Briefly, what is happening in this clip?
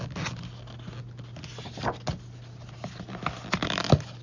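Glossy pages of a softcover art book being turned and pressed flat by hand: a series of paper swishes, rustles and crinkles.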